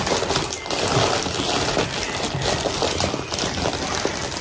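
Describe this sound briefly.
Diamond painting canvas under its clear plastic cover film being rolled up by hand: faint, irregular crinkling and rustling of the plastic and canvas.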